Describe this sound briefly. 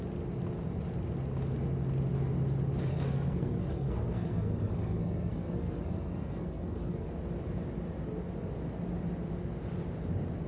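Inside a moving New Flyer XN40 city bus: the natural-gas engine's steady low drone, shifting a little in pitch, over road noise, with occasional rattles from the body and windows.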